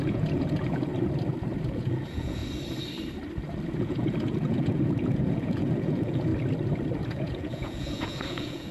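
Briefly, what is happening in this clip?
Scuba diver breathing through a regulator underwater.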